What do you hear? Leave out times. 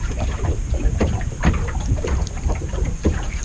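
Wind buffeting the microphone in a steady low rumble, with irregular light slaps and knocks of small waves against a boat's hull.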